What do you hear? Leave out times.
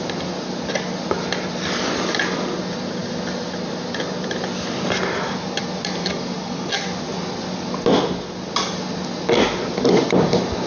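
Light clicks and taps of hard 3D-printed plastic model parts and a glue bottle being handled.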